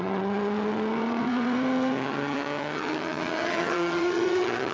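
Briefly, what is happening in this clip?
Porsche 991.2 GT3's naturally aspirated flat-six, fitted with a JCR titanium exhaust, making three full-throttle dyno pulls.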